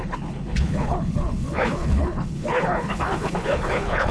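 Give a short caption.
Backyard mixed flock of chickens and other poultry calling, with many short, faint calls scattered throughout over a low rumble.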